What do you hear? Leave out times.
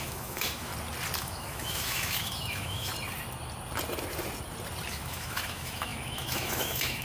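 Metal skimmer moving through the broth of a crawfish boil in a large pot: soft sloshing with a few sharp clicks of metal against the pot.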